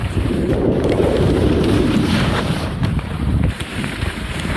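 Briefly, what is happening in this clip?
Wind rushing over a handheld microphone during a fast ski descent, with skis hissing and scraping over chopped-up snow.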